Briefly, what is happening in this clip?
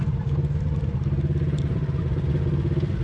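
Polaris Sportsman 1000 H.O. ATV's twin-cylinder engine running steadily at low revs while riding a rocky trail, with a few sharp clacks along the way.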